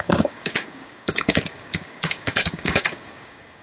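Computer keyboard being typed on in quick, irregular keystrokes for about three seconds, then stopping: login credentials being entered.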